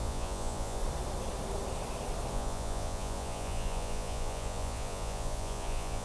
Dorridge, West Midlands, UK - Garden 3
3 minute recording of my back garden recorded on a Yamaha Pocketrak
Solihull, UK